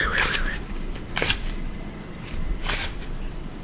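Pages of a small paper guidebook being leafed through: faint rustling with a few sharp page flicks, the clearest about one and a half seconds in and again near three seconds.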